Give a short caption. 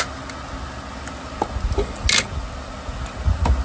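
A cordless drill/driver spinning in three short bursts, backing screws out of a Husqvarna 357 XP chainsaw during teardown, with a few sharp clicks and taps of tools and parts later on.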